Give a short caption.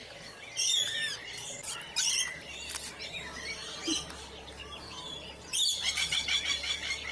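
Rainbow lorikeets calling: short high-pitched chirps and screeches scattered throughout.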